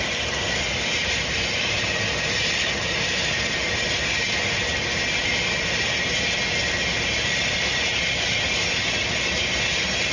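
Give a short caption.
Lancair's 750 hp turboprop engine running on the ground: a steady high turbine whine over the propeller's noise.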